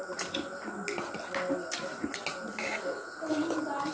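Close-up eating sounds from people eating with their hands: irregular sharp wet clicks and smacks of lips and fingers in food, about two or three a second, with faint voices underneath.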